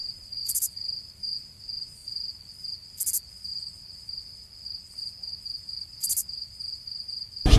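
A high, steady cricket chirping trill, with a few faint clicks, then a loud burst of noise lasting about a second near the end.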